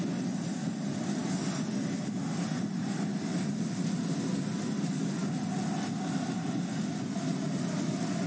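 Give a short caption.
Steady din of a large football stadium crowd.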